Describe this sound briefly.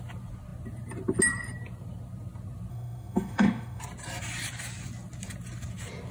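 Steel knife blade handled at a glass jar of etching solution: a soft knock.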